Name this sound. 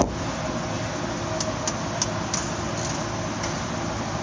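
ratchet wrench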